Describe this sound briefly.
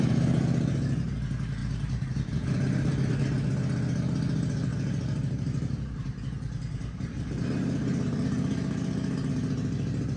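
Can-Am Renegade 1000's freshly rebuilt Rotax V-twin engine being started for the first time after the rebuild.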